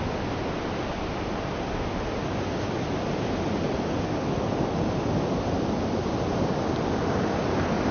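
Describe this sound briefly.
Steady rushing noise of surf and wind on an open beach, an even wash with no single wave breaks standing out.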